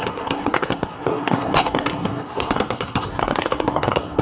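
Blank small-arms gunfire from a battle reenactment: scattered rifle shots with a quick machine-gun burst about two and a half seconds in.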